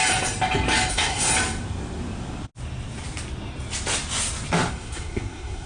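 Metal clinking and clanking at a car's muffler as tools are worked under the rear of the car. After a cut, a few hollow knocks as plastic bottles are set down on concrete.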